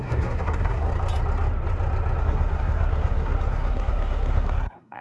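Old diesel engine on a tracked machine running roughly in a very cold start, kept firing on starting ether sprayed into its air intake. The engine sound cuts off suddenly near the end.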